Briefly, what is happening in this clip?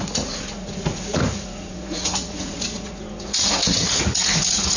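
A small dog scrambling on a hard floor, its claws clicking and skittering, with a few soft thumps.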